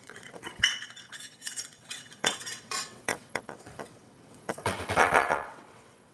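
Stainless-steel measuring cups and bowls clinking and knocking on a kitchen counter as they are handled, a string of sharp separate clicks. About four and a half seconds in comes a longer, louder rough scrape or rustle.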